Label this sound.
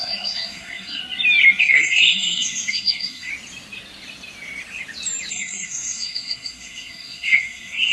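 bird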